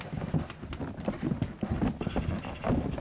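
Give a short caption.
Handling of a Crep Protect shoe-crate set and its box: irregular knocks, clicks and rustling as the panels and packaging are moved and set down.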